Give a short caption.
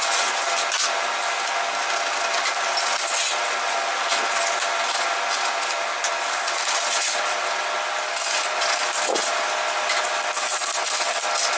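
Long knife sawing and pressing through a crisp baked puff-pastry sheet for mille-feuille, giving irregular crunching and scraping strokes, some louder cracks among them.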